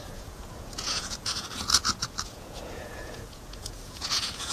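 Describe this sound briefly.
Sharpie felt-tip marker writing numbers on a sheet of paper.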